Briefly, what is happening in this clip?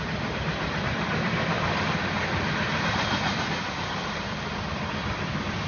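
Florida East Coast Railway freight cars (boxcars and tank cars) rolling past: a loud, steady rumble of steel wheels on the rails.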